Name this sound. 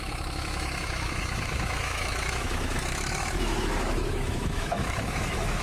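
tractor engine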